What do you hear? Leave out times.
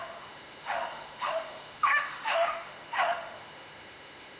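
Beagle baying on the track of a snowshoe hare.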